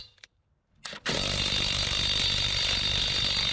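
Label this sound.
impact wrench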